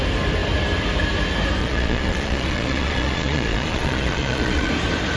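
Battery-powered ride-on toy car driving across a tiled floor: a steady low rumble from its hard plastic wheels and electric gear motors, with a faint whine.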